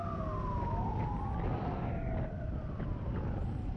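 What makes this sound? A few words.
siren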